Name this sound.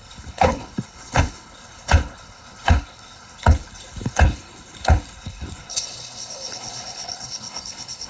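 mallet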